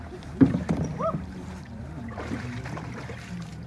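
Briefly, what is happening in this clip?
Scattered hollow knocks and bumps from a red plastic kayak and its paddle as a person climbs out of it at the water's edge.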